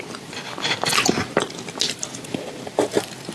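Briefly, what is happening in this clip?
Close-up crunching and chewing as bites are taken from a dry slab of edible clay spread with chocolate paste, with sharp, irregular crunches throughout.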